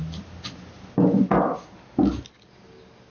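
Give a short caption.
Small metal parts of an antique telephone ringer being hand-assembled: the brass armature, clapper rod and coil frame click and knock against each other and the hard bench top.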